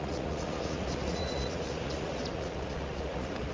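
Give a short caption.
Outdoor bush ambience at a waterhole: fine, fast insect ticking high up over a steady low hum.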